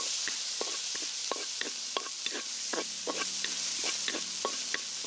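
Sliced red onions sautéing in a metal wok: a steady sizzle, with frequent irregular scrapes and taps of a spatula stirring them against the pan.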